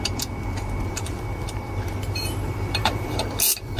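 Scattered light clicks and taps of a steel spanner being handled at an electric scooter's rear axle nut, one sharper click near the end, over a steady low background hum.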